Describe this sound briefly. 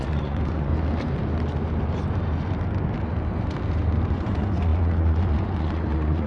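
Steady rain falling on wet pavement, an even hiss with scattered faint drip ticks, over a low, steady city hum.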